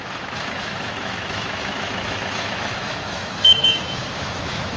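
Steady engine noise from road traffic, with a brief high-pitched horn beep about three and a half seconds in.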